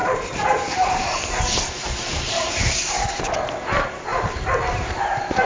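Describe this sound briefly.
Dog barking and yipping over and over in short, quick calls, over a background hiss.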